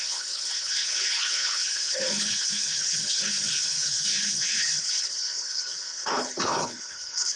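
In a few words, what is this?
frying pan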